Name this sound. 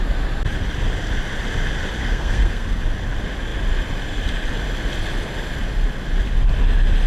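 ocean waves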